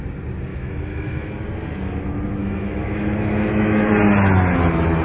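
Racing superbike engines at high revs, growing louder as the bikes close in and passing the microphone about four seconds in, the engine pitch dropping as they pull away.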